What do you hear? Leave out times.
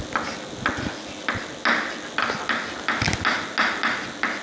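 Chalk tapping and scratching on a chalkboard during handwriting: quick clusters of sharp clicks with short pauses between them.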